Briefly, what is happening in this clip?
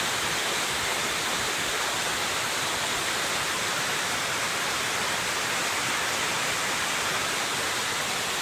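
Water from an overflowing reservoir cascading over the crest of a stone dam and down its stepped masonry face: a steady, heavy rush of falling water.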